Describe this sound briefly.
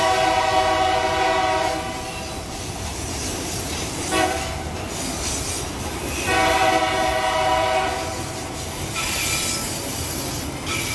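Freight train of covered hopper cars passing.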